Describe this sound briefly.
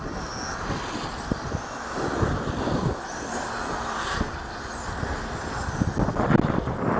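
Electric motors of radio-controlled touring cars whining faintly, rising and falling in pitch as the cars accelerate and brake around the track.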